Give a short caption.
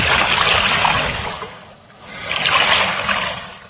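Shallow water splashing and sloshing as an angler wades and lowers a large pike into it. The sound comes in three surges.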